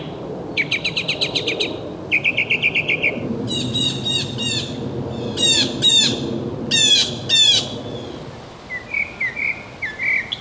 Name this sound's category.
Soundscapes > Nature